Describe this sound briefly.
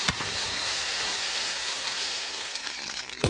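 Aerial fireworks shells bursting: four sharp bangs.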